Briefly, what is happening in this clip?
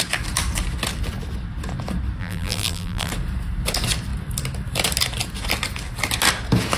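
Scattered clicks, taps and scrapes of a small screwdriver and a plastic pry tool on a laptop's metal touchpad bracket and plastic palm rest.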